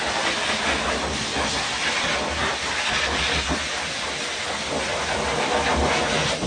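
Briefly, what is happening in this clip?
Dog blow dryer running: a steady, loud rush of air blowing onto a freshly bathed dog's wet coat.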